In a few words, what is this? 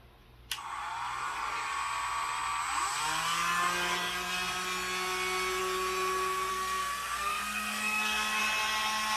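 rotary tool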